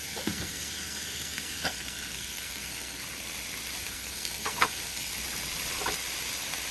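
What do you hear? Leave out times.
Cabbage and pork stir-frying in an iron wok over a single gas burner. Steady sizzling, with the metal spatula scraping and clanking against the wok as the food is tossed.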